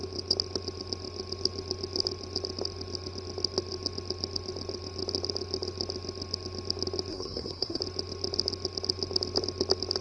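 A hard drive with a physically damaged disk assembly running in a recorded fault sample: a steady buzz and whine with rapid, irregular fine ticking over it. This is the sound of failed heads or platters, and such a drive is not accessible.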